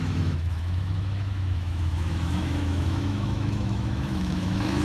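Off-road mud truck engine running with a deep, steady rumble; from about halfway in, a higher engine note rises and falls as it is throttled.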